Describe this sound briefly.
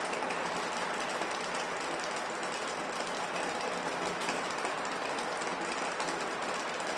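Steady rain falling: a dense, even patter of drops.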